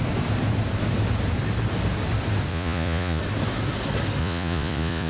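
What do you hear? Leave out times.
Double-stack container well cars of a BNSF intermodal freight train rolling past: a steady, deep noise of steel wheels on the rails.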